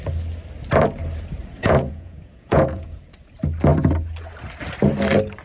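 Hammer pounding a hard, stale loaf of bread on wooden dock boards: three sharp blows about a second apart, then more knocking near the end.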